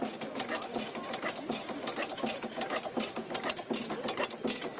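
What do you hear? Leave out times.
Kappel stationary gas engine running.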